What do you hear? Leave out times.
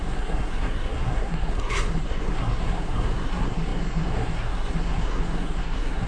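Isuzu Erga city bus's diesel engine idling steadily, heard from the driver's seat, with a few faint clicks.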